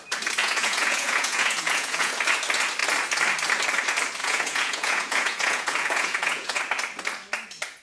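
Audience applause, many hands clapping in a dense clatter, thinning to a few scattered claps about seven and a half seconds in.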